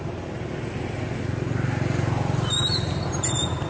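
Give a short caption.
A motor vehicle engine passing nearby.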